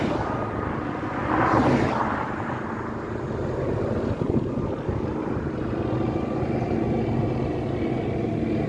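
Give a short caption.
Race-convoy vehicles, cars and motorbikes, passing one after another along the road.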